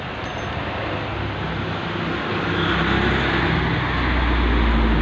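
Passing road traffic: a motor vehicle's engine and road noise building up steadily over several seconds, loudest near the end.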